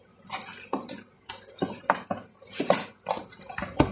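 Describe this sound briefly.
Plastic food tub being handled as seasoning is rubbed into raw chicken legs.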